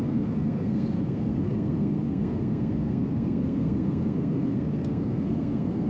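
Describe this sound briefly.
Steady cabin noise inside an Airbus A320 climbing out after take-off: its jet engines and the airflow over the fuselage heard from a window seat over the wing, a low, even rumble.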